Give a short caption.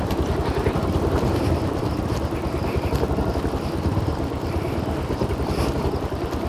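Motorcycle engine running at low speed with wind and tyre noise as the bike rolls slowly down a wet dirt track: a steady low rumble under an even hiss.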